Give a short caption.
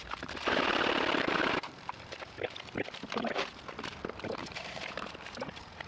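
Cast lead 9 mm bullets being handled for shake-and-bake powder coating.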